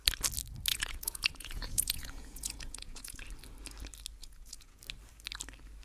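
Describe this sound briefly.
ASMR mouth sounds: a dense, irregular run of wet tongue and lip clicks and smacks.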